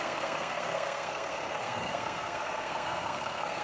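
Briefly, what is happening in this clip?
International WorkStar truck's diesel engine idling steadily.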